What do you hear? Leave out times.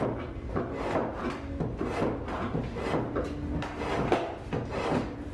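Travisher shaving the hollow of a wooden Windsor stool seat.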